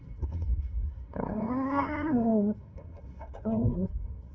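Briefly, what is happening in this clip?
Puppy whining in three drawn-out, wavering calls.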